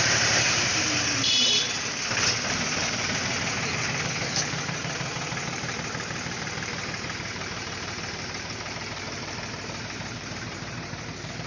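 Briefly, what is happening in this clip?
Mahindra B275 DI tractor's diesel engine idling steadily.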